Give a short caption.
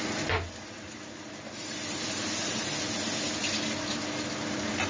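Pan of Chinese broccoli (kai-lan) sizzling and steaming on the stove, a steady hiss with scattered sharp pops and crackles and a steady hum underneath.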